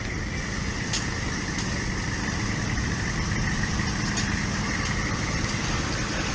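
Engine idling with a steady low hum.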